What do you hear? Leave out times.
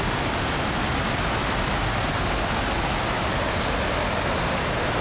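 Water pouring down the walls of the 9/11 Memorial's sunken reflecting pool, a steady, loud rushing of the man-made waterfall.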